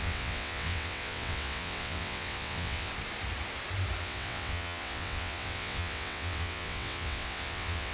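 Heavy rain falling steadily: a dense, even hiss with irregular low rumbles underneath.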